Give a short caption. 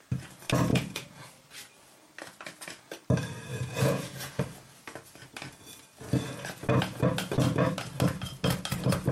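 Hands working whole-grain bread dough in a glass mixing bowl: scattered soft knocks, taps and scraping as the dough is pushed and scraped loose, with a few sharper knocks of the bowl against the countertop.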